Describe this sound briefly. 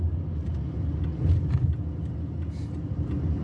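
Car driving along a city road: a steady low rumble of road and engine noise, with small rattles and clicks on top.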